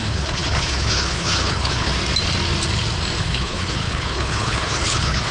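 Steady low rumble of a busy city street, with a few faint ticks.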